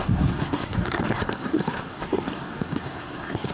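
Hoofbeats of a Thoroughbred gelding moving under saddle on a sand arena surface, an irregular run of soft thuds, with one louder, sharper sound about a second in.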